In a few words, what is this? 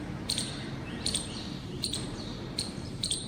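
bird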